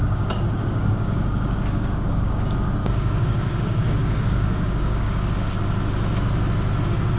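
A fishing boat's onboard engine running with a steady low hum.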